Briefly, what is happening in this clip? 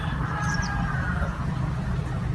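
Outdoor ambience.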